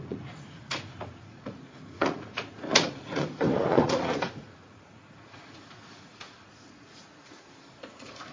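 Handling noises of a Keurig K-Slim coffee maker and its power cord being arranged on a cabinet top: scattered clicks and knocks, with a louder cluster of knocking and rustling from about two to four and a half seconds in, then a few light taps.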